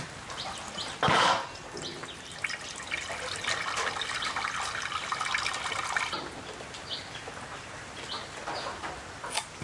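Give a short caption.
Soaked rice being washed by hand in a pot of water.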